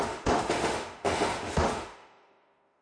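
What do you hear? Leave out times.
Handgun shots fired rapidly at targets during a practical shooting course of fire, mostly in quick pairs.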